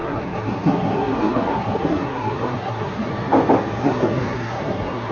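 Running sound heard on board a JR Kyushu 305 series electric train, motor car MoHa 305-106, with its VVVF inverter driving permanent-magnet synchronous motors. Steady running noise carries a faint motor whine that rises slowly in pitch. About three seconds in, the wheels clack twice over a rail joint.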